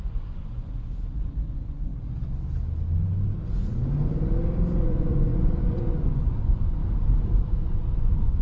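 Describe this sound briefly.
Mercedes-Benz C63 AMG (W204) 6.2-litre V8 running at low speed in traffic, heard from inside the cabin as a steady low drone.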